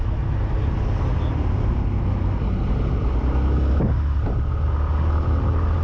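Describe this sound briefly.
Motorcycle engine running under way with wind rush on the microphone as the bike rides along a road, the engine pulling harder in a couple of stretches.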